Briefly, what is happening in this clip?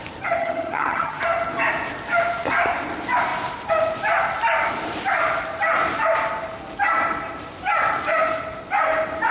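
Hunting dog giving tongue in a driven boar hunt.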